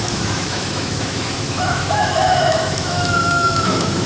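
A single long animal call with a steady pitch, starting about two seconds in and lasting about two seconds, over a few faint laptop keyboard clicks.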